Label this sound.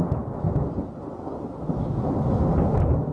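thunder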